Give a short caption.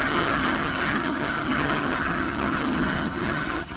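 Dog sled moving across packed snow: a steady rushing noise from the runners sliding over the snow as the team pulls.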